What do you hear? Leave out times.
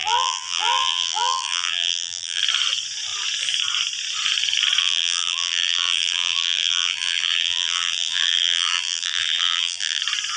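Night chorus of frogs calling over and over in many short repeated notes.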